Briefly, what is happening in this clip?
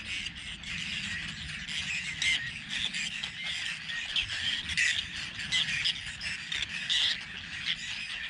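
A colony of whiskered terns calling over the wetland: many short, harsh calls overlapping continuously.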